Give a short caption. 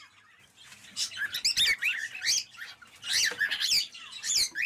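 Cockatiels chattering and calling: bouts of rapid, high-pitched warbling and chirping notes broken by brief pauses.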